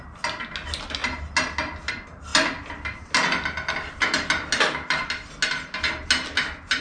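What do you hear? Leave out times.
Metal brake pull rod being worked down through the brake column's shaft and into the brake lever, with a run of irregular metallic clicks, taps and rattles as the parts knock together.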